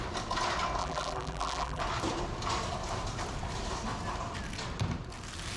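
A cleaver shaving the skin off a pineapple in a series of quick cutting strokes, then a sharp knock about four and a half seconds in as the knife is laid down on the cutting board.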